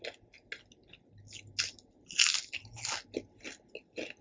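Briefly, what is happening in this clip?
Close-miked chewing of crispy breaded fried shrimp: irregular sharp crunches and crackles as the batter breaks between the teeth, with louder bursts of crunching coming in clusters a few times through.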